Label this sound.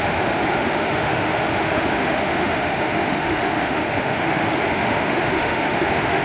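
stream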